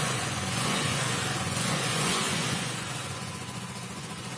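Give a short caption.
KTM Duke 390's single-cylinder engine idling steadily, heard close to the exhaust.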